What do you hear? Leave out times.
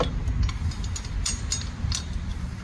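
Scattered metallic clicks and clinks of a hex key and bolts against a bicycle chainring and crank while a narrow-wide chainring is being fitted.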